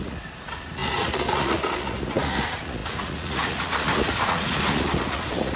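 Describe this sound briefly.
Demolition excavator with a hydraulic crusher jaw breaking up a concrete floor slab: the diesel engine and hydraulics run under load, with irregular crunching and clattering of concrete and rubble falling.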